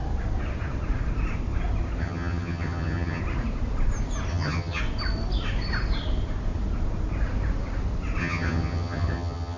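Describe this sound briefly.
Woodland birdsong: several small birds calling, with high falling chirps and quick runs of repeated high notes, over a steady low rumble.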